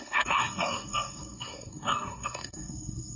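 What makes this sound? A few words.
lovebird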